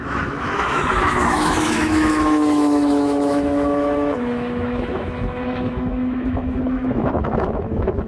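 Two sports cars at speed on a race track, their engines drawing near and running past, the engine note dropping sharply in pitch about halfway through as they go by. Wind buffets the microphone near the end.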